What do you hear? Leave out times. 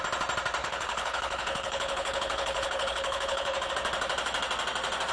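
Steel sheet piles being driven by a hydraulic hammer: a continuous, rapid, machine-gun-like hammering of metal on metal.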